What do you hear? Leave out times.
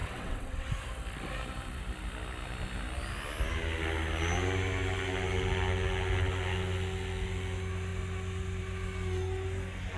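Beam E5 electric RC helicopter spooling up.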